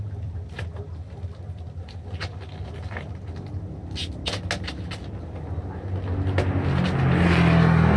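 Scissors snipping and plastic wrapping crinkling as the film is cut off a new motorcycle tyre, heard as scattered sharp clicks and rustles. A motor vehicle's engine hums low underneath and swells near the end, becoming the loudest sound as it passes close.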